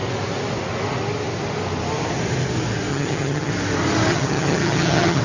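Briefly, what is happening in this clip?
Dirt-track race cars running hard on a dirt oval, several engines at once, with the pitch rising and falling as cars pass one after another.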